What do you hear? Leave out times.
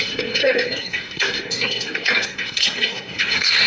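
Metal clinks and clicks of a spark plug wrench being fitted and turned on a small tiller engine's spark plug: irregular sharp taps, some with a brief metallic ring.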